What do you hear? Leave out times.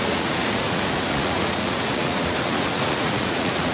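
Steady, even rush of flowing water.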